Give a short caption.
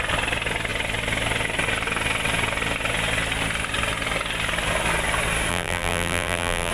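A helicopter's rotor and turbine. First it is heard in flight, growing louder.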